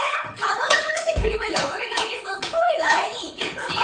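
Several young women laughing and calling out excitedly, with a run of sharp, irregular hand claps and one dull low thump a little after a second in.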